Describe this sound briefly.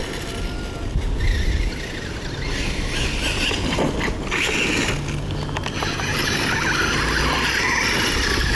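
Radio-controlled rock crawler's Tekin brushless electric motor and drivetrain whining in several bursts, the whine rising and falling with the throttle as the truck is driven over grass.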